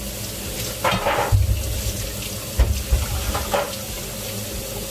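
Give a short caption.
Kitchen tap running steadily into a sink.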